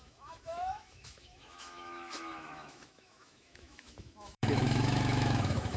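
A cow moos once, a long call about two seconds in. About four and a half seconds in, the sound cuts suddenly to a loud, steady motorcycle engine running while riding.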